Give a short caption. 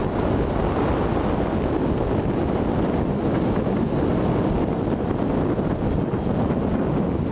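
Subaru Forester 2.5XT's turbocharged flat-four engine pulling at speed under heavy wind rushing over the bonnet-mounted camera.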